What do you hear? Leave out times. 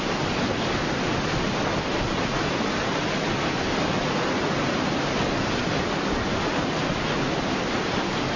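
Loud, steady rushing noise of storm wind and water, unbroken throughout.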